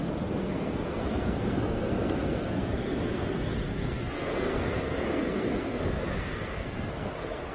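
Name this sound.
ocean waves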